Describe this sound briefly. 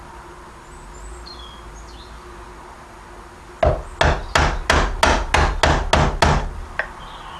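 A hammer striking a chisel held upright in pine, chopping out the waste of a dovetail socket.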